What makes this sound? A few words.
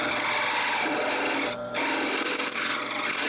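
drill press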